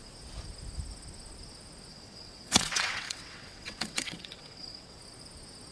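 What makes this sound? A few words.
rifle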